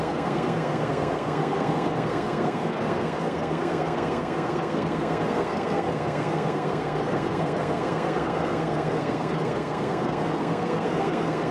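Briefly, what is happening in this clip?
Demolition excavators working, a long-front Liebherr R 950 Demolition among them: a steady, even drone of diesel engines and hydraulics, with no sharp impacts standing out.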